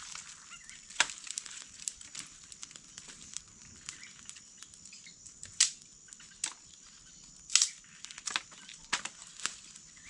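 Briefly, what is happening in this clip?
Wood campfire crackling.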